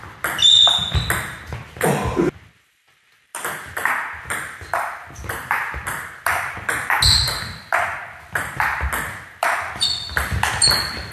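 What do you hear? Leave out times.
Table tennis rally: the plastic ball clicking in quick alternation off the bats, one faced with long-pimpled rubber, and bouncing on the table.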